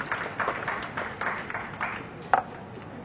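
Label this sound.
applause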